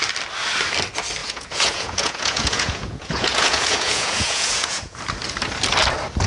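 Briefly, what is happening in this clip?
Cardboard boxes and bubble-wrapped items rustling, scraping and crinkling as they are shifted around inside a cardboard pallet box, with scattered knocks.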